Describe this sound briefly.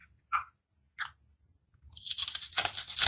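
Velcro tearing apart as a plastic toy knife is pushed through velcro-joined toy fruit halves.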